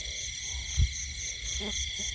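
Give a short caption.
Night chorus of frogs croaking in a wet field after rain, over a steady high insect trill.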